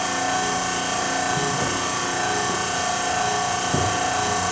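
A machine running steadily: an even hiss with several held steady tones that does not change.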